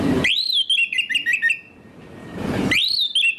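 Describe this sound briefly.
Orange-headed thrush singing.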